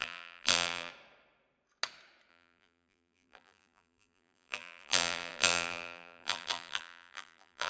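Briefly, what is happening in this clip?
A metal hand file rasping in about four strokes across small steel teeth held in a vise. After a pause, a hammer strikes a chisel held on red-hot steel resting on a steel plate, in three quick runs of blows, each blow ringing briefly.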